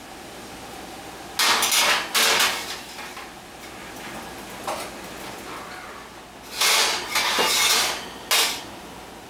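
Metal baking trays clattering against wire oven racks as they are handled in the oven: two sharp clanks about one and a half seconds in, then a rattling cluster about six and a half seconds in that ends in one more clank.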